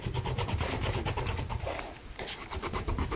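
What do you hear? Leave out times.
Yellow coloured pencil shading back and forth on paper: a continuous run of rapid, scratchy rubbing strokes, broken by a few sharper knocks.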